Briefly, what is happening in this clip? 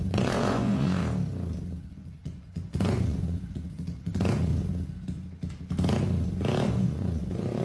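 Motorcycle engine idling while the throttle is blipped over and over in quick short revs.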